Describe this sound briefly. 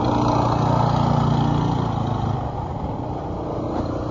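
Motor scooter engines passing close by at low speed.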